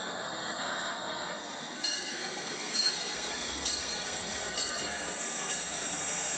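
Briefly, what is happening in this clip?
A train rolling past, with a steady running noise of wheels on track that holds at an even level throughout.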